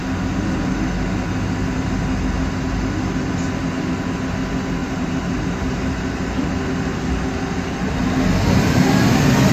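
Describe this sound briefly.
Cabin noise of a 2008 MAN Lion's Classic CNG city bus under way: a steady drone with a whine from the noisy differential and ZF Ecomat gearbox.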